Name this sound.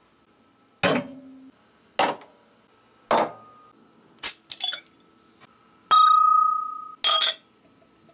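clinking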